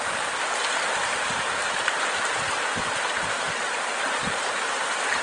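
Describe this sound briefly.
Creek water running over rocks in a steady, even wash, the creek flowing strongly after a heavy rainfall.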